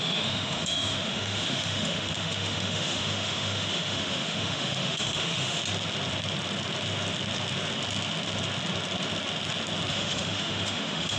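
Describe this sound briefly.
Noodles and vegetables sizzling steadily in a hot metal wok, with a few sharp clicks and scrapes of a metal spatula as they are tossed and mixed.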